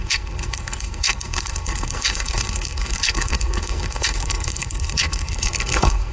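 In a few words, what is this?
pen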